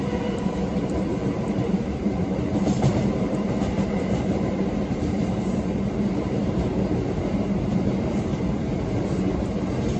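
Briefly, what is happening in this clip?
Bombardier R179 subway car with MITRAC AC traction propulsion running along the line: a loud, steady rumble of wheels on the rails, with faint steady tones from the propulsion system above it.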